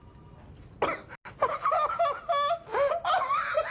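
Several people laughing together in deliberately forced, exaggerated laughter, starting about a second in after a brief lull.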